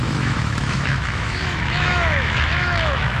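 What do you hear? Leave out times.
A pack of racing ATV (quad) engines running hard as the field pulls away.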